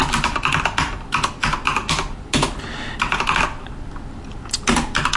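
Typing on a computer keyboard: quick runs of keystroke clicks, with a pause of about a second about three and a half seconds in before a few more keys.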